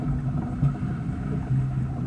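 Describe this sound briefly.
Sailboat hull moving through choppy water: a steady rush and low rumble of water along the hull, with occasional splashes.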